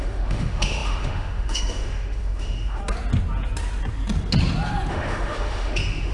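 Badminton rackets striking a shuttlecock in a rally: sharp clicks about once a second, the loudest about four and a half seconds in, with footfalls on the wooden court floor.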